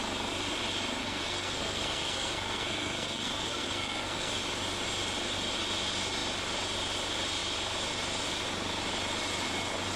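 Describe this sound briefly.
Helicopter turbine engine and rotor running loud and steady through a takeoff.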